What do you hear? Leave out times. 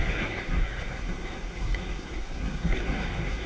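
Wind rushing and buffeting over the microphone of a camera on a galloping racehorse, with the horse's hoofbeats on the dirt track underneath.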